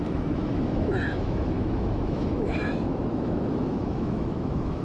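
Strong wind buffeting the microphone in a steady low rumble, with surf washing on the beach behind.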